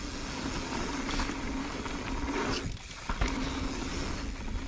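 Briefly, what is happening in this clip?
Wind rushing over the camera microphone and mountain-bike tyres rolling over a loose gravel-and-dirt trail at speed, as a steady rough noise with a few brief lulls.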